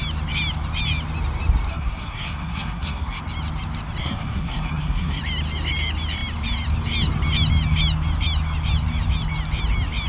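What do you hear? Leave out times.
Birds calling over and over in quick, short, harsh calls.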